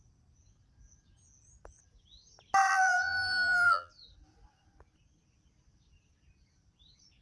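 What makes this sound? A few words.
rooster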